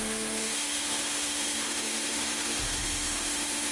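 Greenworks 2000 PSI electric pressure washer running, a steady motor-and-pump hum under the hiss of its water jet spraying a wooden fence.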